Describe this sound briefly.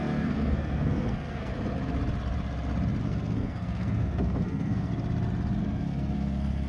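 Outboard motor of a small open fishing boat running steadily under way while trolling.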